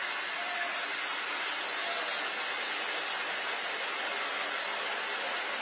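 Fast-flowing floodwater rushing through a street: a loud, steady, even rush of water that cuts off abruptly near the end.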